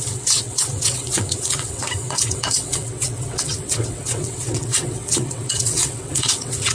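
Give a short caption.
Wooden spatula stirring and pressing a wet mix of chopped onion, garlic and chili in a glass bowl, making irregular clicks and taps of wood against glass.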